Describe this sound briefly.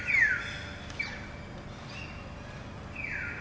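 Repeated short, high animal calls, each sliding down in pitch, about a dozen at irregular intervals over a steady outdoor background hiss.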